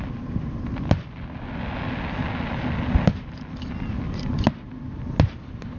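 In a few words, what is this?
fireworks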